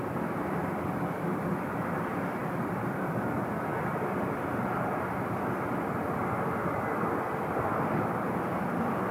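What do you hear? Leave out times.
Steady rushing noise on the deck of a ferry under way, with a faint low hum running through it.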